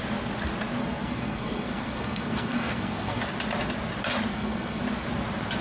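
Light clicks and rustles of a plastic 120 mm PC case fan and its braided cables being handled, over a steady background hum. The clicks come a few at a time from about halfway through.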